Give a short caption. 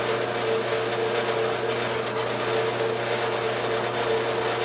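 Drill press running a milling spindle, a 3/16-inch end mill cutting a slot in nylon.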